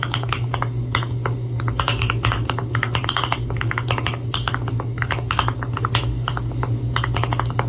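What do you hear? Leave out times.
Continuous typing on a GMMK Pro mechanical keyboard with lubed and filmed Banana Split linear switches, Durock V2 stabilizers, ePBT ABS keycaps and an aluminium plate with Poron foam: a fast, uneven stream of keystroke clacks. A steady low hum sits underneath.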